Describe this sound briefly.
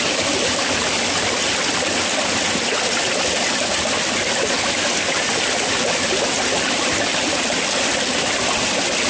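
Mountain valley stream flowing steadily, an even rushing of water.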